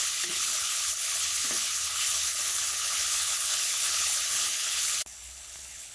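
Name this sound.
frying food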